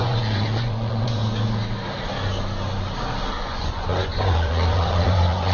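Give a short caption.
Mercedes-Benz 1620 truck's diesel engine pulling along a street, heard from inside the cab.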